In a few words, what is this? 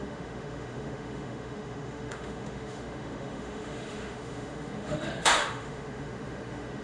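equipment hum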